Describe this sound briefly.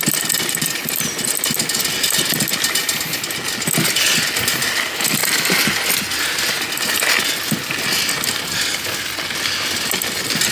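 Bicycle ridden over a rough gravel dirt road: steady tyre noise on the gravel with irregular knocks and rattles as the bike jolts over bumps.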